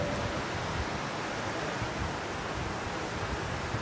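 Steady, even hiss-like background noise with no distinct events, as the tail of a man's voice dies away in the first half second.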